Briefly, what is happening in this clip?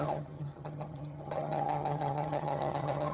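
Brother domestic electric sewing machine stitching a hem.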